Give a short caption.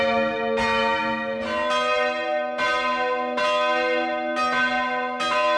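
Church bells ringing.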